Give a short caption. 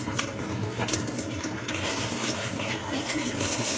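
An egg frying in oil in a hot wok.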